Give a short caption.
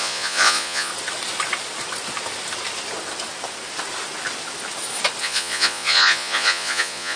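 Jack Russell terrier crunching dry kibble: irregular sharp crunches and clicks of chewing.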